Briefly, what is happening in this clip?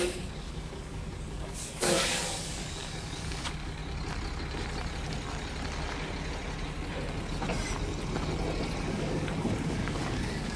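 Heavy Howo A7 tractor truck's diesel engine running steadily.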